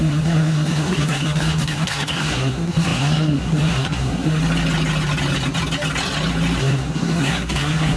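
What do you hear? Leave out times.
Custom hot rod's V8 engine idling just after start-up, with a few light revs that make the note waver up and down.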